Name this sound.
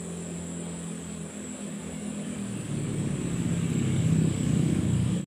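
engine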